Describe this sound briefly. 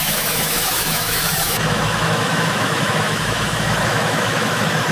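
Pressure washer engine running steadily.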